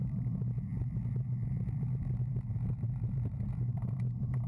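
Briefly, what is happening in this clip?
Steady, loud low rumble of wind buffeting a bike-mounted action camera's microphone, mixed with tyre and road noise from riding at race speed.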